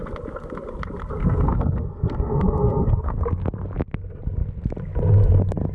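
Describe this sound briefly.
Underwater sound of the sea picked up by a submerged camera: a muffled hiss with many sharp clicks and crackles.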